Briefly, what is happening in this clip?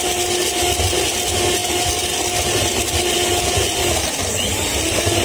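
Electric hand mixer running steadily, its beaters whirring through cake batter in a glass bowl.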